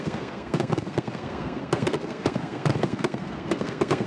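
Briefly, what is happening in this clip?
Aerial fireworks shells bursting in a dense barrage.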